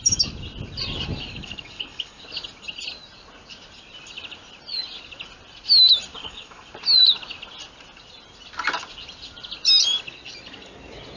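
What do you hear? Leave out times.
Small finches at trap cages giving short chirping calls, scattered singly and in quick clusters.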